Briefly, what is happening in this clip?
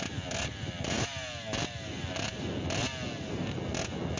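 Motocross dirt bike engine revving up and falling back again and again, its pitch climbing through each gear.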